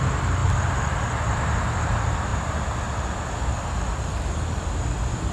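Steady outdoor background noise: a low rumble with a thin, steady high-pitched tone over it, and no distinct events.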